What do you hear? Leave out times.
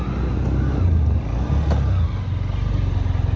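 Motorcycle engine running steadily as the bike rides up a rough dirt hill track.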